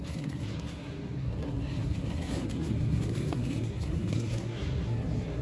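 Plastic wrapping being peeled and torn off a new cartridge oil filter element, crinkling and rustling in the hands, over a steady low hum.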